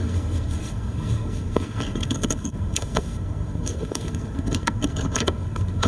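Metal wrench working a seat-mounting bolt on a truck cab floor: a series of sharp metallic clicks, coming faster near the end, over a low steady hum.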